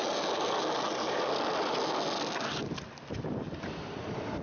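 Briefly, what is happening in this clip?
Skateboard wheels rolling on rough pavement as a steady rush.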